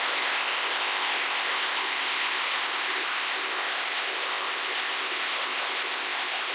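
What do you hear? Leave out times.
Freight train of covered sliding-wall wagons passing close by.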